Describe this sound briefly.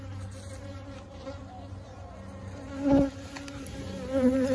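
A bee swarm buzzing steadily as agitated bees fly around their colony in the wall.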